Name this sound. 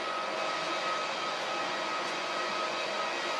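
jet engine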